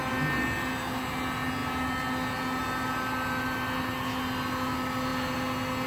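Heat gun running steadily, its fan blowing with a constant hum, as it heats a plastic bumper cover soft so that a crease can be worked out.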